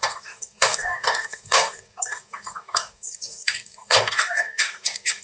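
Scattered light metallic clicks and taps as a screwdriver works the screws of a laptop's copper heatsink and the heatsink is handled, the sharpest click about one and a half seconds in.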